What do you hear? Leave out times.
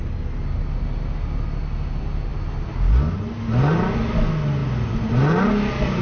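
Infiniti Q50S's V6 engine idling, heard close to the tailpipes.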